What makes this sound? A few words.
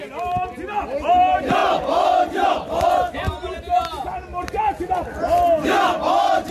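crowd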